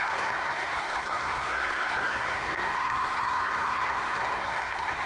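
Audience applauding at the end of a dance number, with voices calling out over the clapping; it is loudest at the start, then holds steady.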